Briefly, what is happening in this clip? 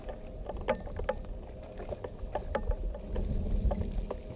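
Bass boat's bow-mounted electric trolling motor running with a steady hum, under a low rumble of water and wind, with scattered clicks and knocks on the boat.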